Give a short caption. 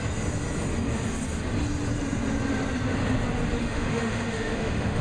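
Intermodal flatcars carrying highway trailers and containers rolling past, giving a steady, loud wheel-on-rail rumble with faint squealing tones from the wheels.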